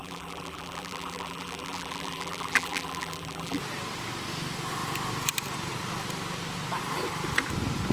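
A motor vehicle's engine rumbling, growing louder toward the end, over steady background noise, with a few sharp clicks.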